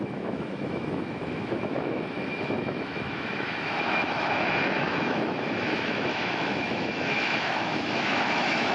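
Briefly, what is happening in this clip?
Boeing 767-300ER freighter's twin jet engines at takeoff thrust during the takeoff roll: a steady loud rush with a thin whine that sinks slightly in pitch as the aircraft passes.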